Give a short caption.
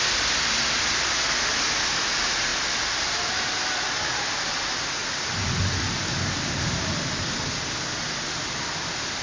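Heavy thunderstorm downpour, a steady hiss of rain that swells and eases.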